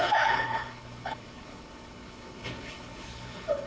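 A frightened toddler whimpering once, about a second long, at the start, followed by a couple of brief faint whimpers.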